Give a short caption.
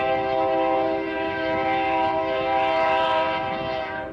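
Air horn of BNSF GE C44-9W locomotive 5495 sounding the grade-crossing signal: two long blasts, a short one and a long one, each a chord of several steady notes. Underneath.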